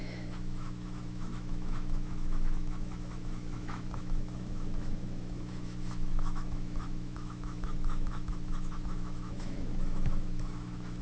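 Fountain pen nib scratching across notebook paper in short, irregular strokes as a name and loops are written out, over a faint steady low hum.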